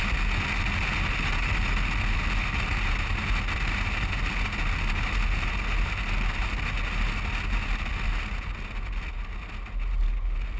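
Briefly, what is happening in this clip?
Road and wind noise from a moving vehicle, heard through a camera mounted outside on its side near the front wheel: a steady rush of air and tyres with a deep rumble underneath.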